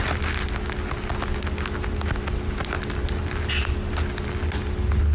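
Meyer's parrot nibbling at a plastic highlighter pen with its beak: irregular small clicks and taps, with two brief rustles in the second half.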